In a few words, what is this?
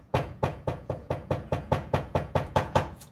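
mixing bowl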